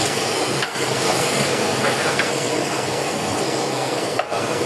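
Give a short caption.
Raw mutton pieces sizzling in hot oil in a large aluminium pot: a steady frying hiss as the meat is tipped in and stirred with a long metal ladle, with a few sharp knocks of the ladle against the pot.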